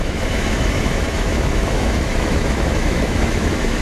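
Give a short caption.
Suzuki V-Strom 1000 V-twin engine running steadily at cruising speed, mixed with heavy, even wind rush on the microphone.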